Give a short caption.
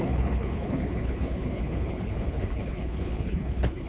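Diesel locomotive approaching and passing at close range.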